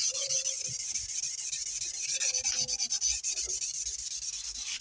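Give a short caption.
Sandpaper rubbed by hand over a knife blade.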